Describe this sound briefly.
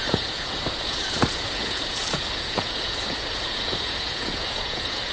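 Crickets chirping steadily and faintly.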